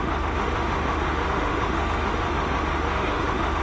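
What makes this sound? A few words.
electric motor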